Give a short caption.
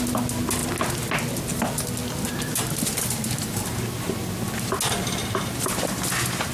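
Two dachshund puppies scuffling in a wire crate: irregular light clicks, scratches and knocks from their paws and claws on the crate and its floor.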